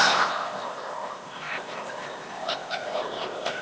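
Audience laughter dying away over about the first second, followed by a few scattered, short individual laughs from the crowd.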